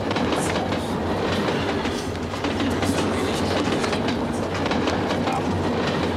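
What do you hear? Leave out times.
Moving train heard from inside a passenger carriage: a steady rumble and rattle with occasional short clicks from the wheels.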